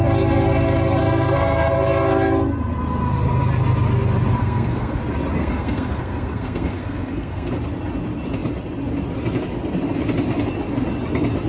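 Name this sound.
freight train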